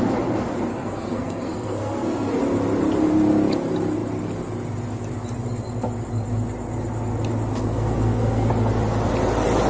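Steady low engine rumble that swells and eases, with a few faint clicks.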